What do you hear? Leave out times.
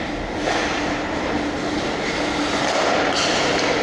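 Ice hockey skates scraping and carving across rink ice.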